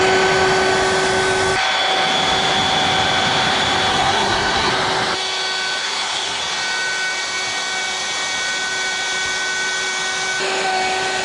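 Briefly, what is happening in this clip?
Festool plunge router running with a chamfer bit, cutting a chamfer along the edge of an oak rafter: a steady motor whine over the noise of the cut.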